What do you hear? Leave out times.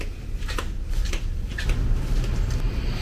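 Steady low rumble inside a cruise ship, with a few faint knocks.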